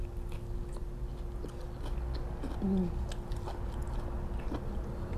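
Close-miked mouth sounds of a person chewing a mushroom bao bun, with many small wet clicks and smacks scattered through.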